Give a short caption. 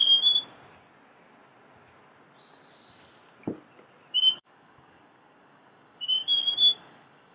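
Male large niltava (Niltava grandis) singing.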